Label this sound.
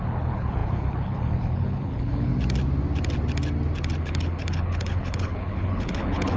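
jet engine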